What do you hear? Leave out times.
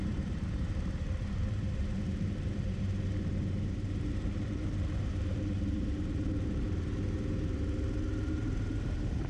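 Harley-Davidson Road King's V-twin engine running while the motorcycle is ridden along the road, a steady low engine note that shifts a little in pitch as the speed changes.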